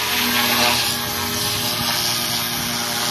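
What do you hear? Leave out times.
Goblin 380 electric RC helicopter hovering, its motor and rotors giving a steady pitched whine.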